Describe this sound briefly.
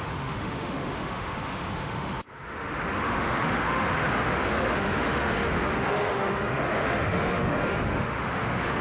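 Motorway traffic: heavy trucks and cars passing at speed with a steady rush of tyre and engine noise.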